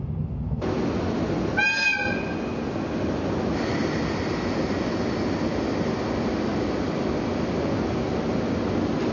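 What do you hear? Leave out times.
Twilight Express sleeper train running, heard from inside the coach: a steady rumble with scattered clicks of the wheels over rail joints.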